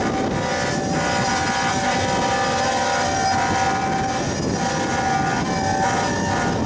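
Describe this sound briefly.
Fokker 70 jet airliner's Rolls-Royce Tay turbofans whining steadily at low taxi power, over the rush of fire-tender water cannon spraying across its path.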